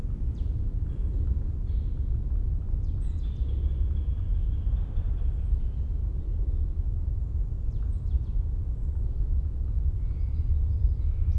Morasko Nature Reserver, path - jet
roar of a military jet plane spreading over the forest.
Poznań, Poland, 13 February 2015